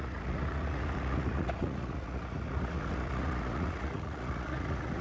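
Motor vehicle on the move: a steady low engine rumble under an even hiss of road noise.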